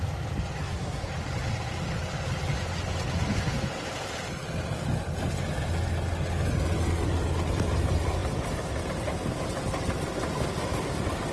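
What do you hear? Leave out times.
Kubota 105 rice combine harvester running as it cuts through a rice field.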